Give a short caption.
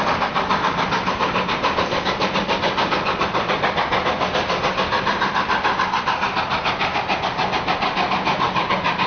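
Steam-hauled passenger train passing close by: the locomotive working and the coaches' wheels clattering over the rails, a loud, fast and steady rhythmic clatter.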